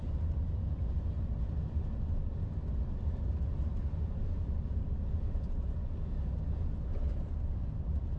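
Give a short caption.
Volvo FH 460 truck's 13-litre six-cylinder diesel running steadily on the road: an even, low drone that holds one pitch throughout.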